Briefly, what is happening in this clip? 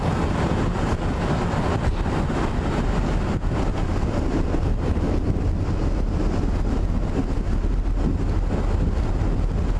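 Passenger train running along the track, heard from inside a carriage: a loud, steady rolling rumble.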